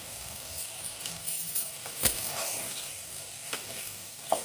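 A spatula stirring goat offal and onions frying in an aluminium pressure-cooker pot: a faint steady sizzle with the utensil scraping and knocking on the pot wall several times, the sharpest clank about two seconds in.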